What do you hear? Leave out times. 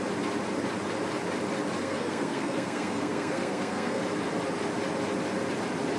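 Copper strip upcasting machine running, a steady mechanical din as the strip is drawn up out of the mold, with a faint steady hum.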